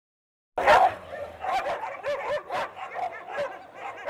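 Several dogs barking together in quick, overlapping barks, starting suddenly about a second in after a brief silence.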